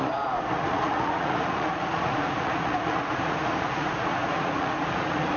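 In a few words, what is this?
wok burner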